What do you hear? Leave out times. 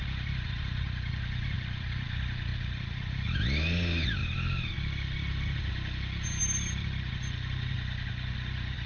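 Triumph Daytona 675's three-cylinder engine, fitted with an Arrow exhaust, running at low revs in stop-and-go traffic.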